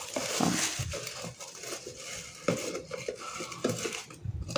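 Dry wood-wool shavings and a plastic bag rustling and crackling as handfuls are stuffed and pressed into a small MDF birdhouse, with irregular small crackles throughout; the sound cuts off suddenly at the end.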